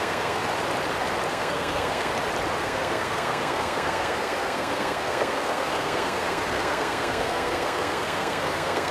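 Steady rush of a shallow river running fast over a rocky riffle.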